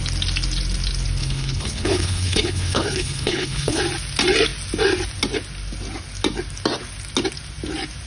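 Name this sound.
wok frying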